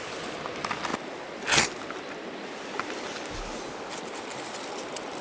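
Steady rush of river water, with a few small clicks and one short scrape about one and a half seconds in.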